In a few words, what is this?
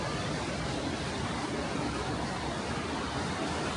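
waterfall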